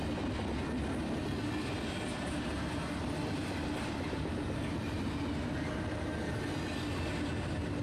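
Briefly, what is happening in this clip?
Double-stack container well cars of a freight train rolling past at close range: steady wheel-on-rail noise from the passing cars.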